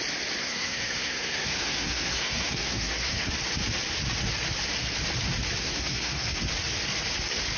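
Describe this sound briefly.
Water running and rushing into a black water storage tank, now filling fast after a blocked inlet pipe was cleared.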